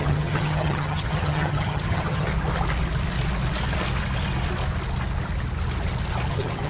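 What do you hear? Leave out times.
Sea water washing against a tetrapod breakwater.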